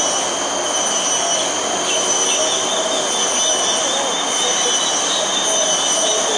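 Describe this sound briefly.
Insects droning in a steady chorus at several high, unchanging pitches, swelling and fading in regular pulses.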